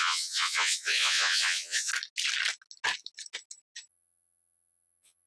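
Clear plastic wrap being torn and peeled off a small cardboard card box, crinkling for nearly three seconds, followed by a single sharp click and a few light ticks as the box is handled.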